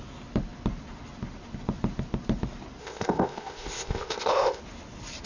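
Paper blending stump rubbing over pencil shading on drawing paper in short, irregular scratchy strokes, with a few light taps and hand rustles on the page.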